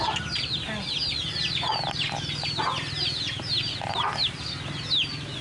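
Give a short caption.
Chicks peeping steadily, a quick run of short, high, falling cheeps, with a few soft knocks in between.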